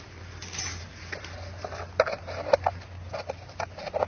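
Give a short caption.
A serrated steel hand trowel scraping in dirt and clinking against a buried metal tin as the tin is pried loose. It comes as irregular sharp clicks and short scrapes.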